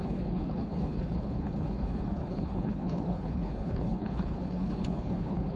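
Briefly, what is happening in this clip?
Steady low rumble inside a jet airliner's cabin as it taxis after landing, its engines running.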